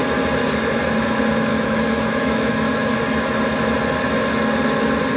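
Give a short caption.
Gas furnace running with a steady mechanical hum of several steady tones from its motors.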